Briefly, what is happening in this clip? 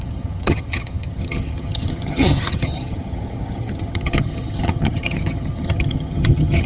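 Hard plastic interior door trim on a Nissan Murano's driver door being handled and pried loose: scattered small clicks and snaps throughout.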